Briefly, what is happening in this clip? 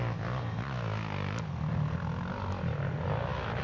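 Off-road motorcycle engines revving up and down, more than one at once, their pitch rising and falling as they climb.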